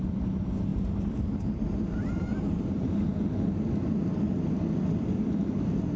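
Jet airliner cabin noise while the plane rolls along the runway just after landing: a loud, steady rumble of the engines and the rollout, with a steady low hum.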